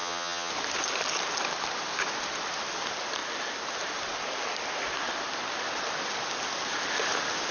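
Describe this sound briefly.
River current rushing steadily.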